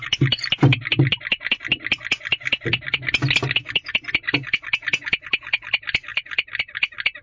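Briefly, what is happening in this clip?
Male barn owl giving its courtship call.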